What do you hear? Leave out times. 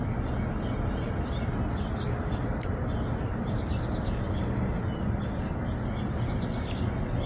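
Steady high-pitched chirring of insects, with a few faint clicks and taps from handling the typewriter's base board.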